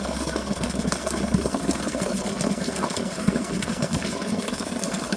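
Water pouring from a pipe and splashing steadily into a plastic bucket.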